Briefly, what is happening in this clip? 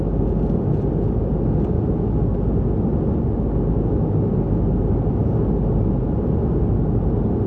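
Steady cabin noise of a CRJ700 airliner in cruise: an even rush of airflow and jet engines.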